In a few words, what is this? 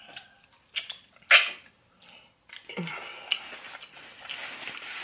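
chewing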